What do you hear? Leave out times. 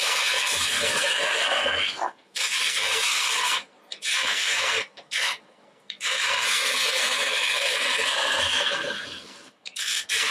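A turning gouge cutting green, spalted aspen spinning on a wood lathe, taking a run of passes along the outside of a vase blank.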